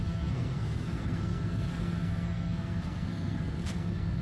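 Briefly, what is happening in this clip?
Heavy truck engine idling in a steady low drone.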